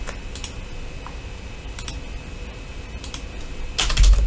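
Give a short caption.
Keystrokes on a computer keyboard, scattered clicks a few at a time.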